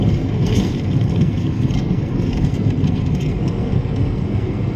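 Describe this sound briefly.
A moving car heard from inside: a steady low rumble of engine and tyres on the road.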